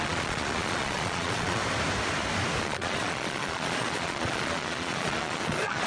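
Steady rush of a rain-swollen creek tumbling over rocks and small falls. Near the end, a couple of short knocks.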